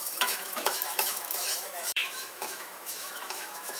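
Wooden spatula stirring moong dal as it roasts in a nonstick kadai: a steady gritty rustle of the grains, with repeated scraping strokes across the pan. The dal is being roasted until it changes colour.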